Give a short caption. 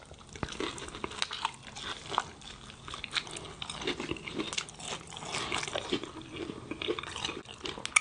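Close-miked chewing and crunching of crispy fried birria tacos, with wet smacking between the bites.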